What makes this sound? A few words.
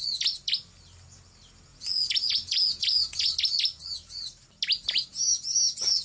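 bird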